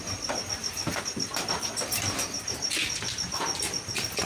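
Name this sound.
cricket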